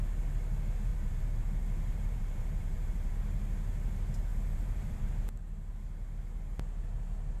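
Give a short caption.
Steady low rumble of wind buffeting the microphone on a ship's open deck.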